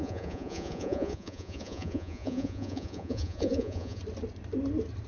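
Homing pigeons cooing: a series of short, low, warbling coos, about one a second.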